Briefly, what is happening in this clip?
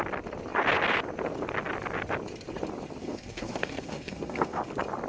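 Mountain bike descending a rough dirt trail at speed: tyres rolling and skidding over dirt, rocks and leaf litter, with the chain and frame rattling and knocking over bumps, and wind buffeting the helmet-camera microphone.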